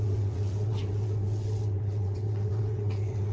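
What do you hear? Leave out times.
Steady low hum in a small room, with a few faint rustles.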